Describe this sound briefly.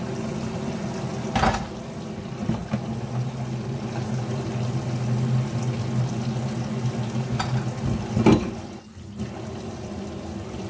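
Kitchen tap running steadily into a sink, broken by five short knocks and clatters.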